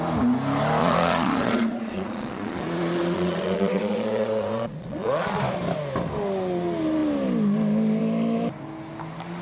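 Several high-performance cars accelerating hard past one after another, engines revving up and then dropping in pitch as each one goes by. The sound jumps abruptly from one car to the next three times.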